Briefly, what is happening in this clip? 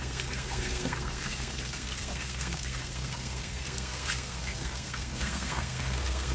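Water running from a tap and splashing over the rim of a basin while vegetables and fruit are rinsed by hand.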